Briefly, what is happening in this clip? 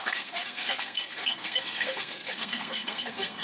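Dense clinking and clattering of handheld metal noisemakers, pots, utensils and bells, from a marching parade crowd, typical of an Acadian tintamarre.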